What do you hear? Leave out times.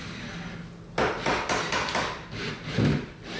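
Hand-tool work on a granite backsplash: a run of sharp knocks and clatter.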